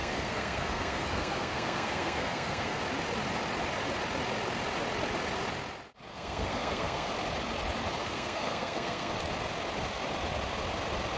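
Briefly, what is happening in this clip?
Water released over the crest spillway of Naruko Dam, a concrete arch dam, falling in a curtain down the dam face and splashing into the gorge below: a steady rushing roar.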